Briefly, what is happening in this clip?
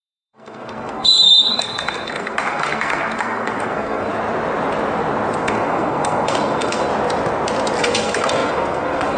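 Live sound of a small-sided football match on an indoor artificial pitch.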